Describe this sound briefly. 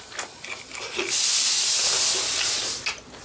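Close-up chewing of grilled pork eaten by hand: many wet mouth clicks and crunching bites.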